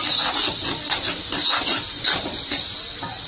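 Metal spoon scraping and clinking against a wok while stirring chillies, shallots and garlic frying in margarine: a string of scrapes and knocks over the first three seconds, over a steady faint sizzle.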